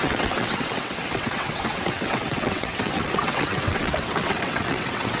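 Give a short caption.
Heavy rain falling.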